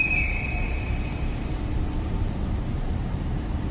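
Steady low rumble and hiss of a parking garage's ambient noise, with a thin high whine that fades out about half a second in.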